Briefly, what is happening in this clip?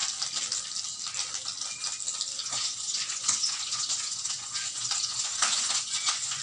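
Beef rendang frying in a little hot oil in a wok: a steady sizzling hiss with scattered crackling pops.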